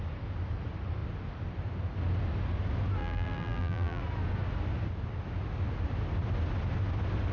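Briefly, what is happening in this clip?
Niagara Falls' falling water.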